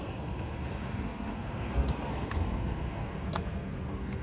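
City street traffic: a steady rumble of passing cars, with a low thump about two seconds in and a few sharp clicks.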